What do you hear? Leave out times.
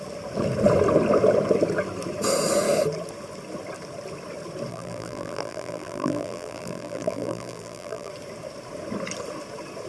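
Scuba diver's breathing through a regulator heard underwater.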